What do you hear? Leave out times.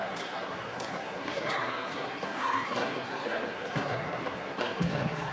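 Futsal ball being kicked and bouncing on a gym court in a large hall.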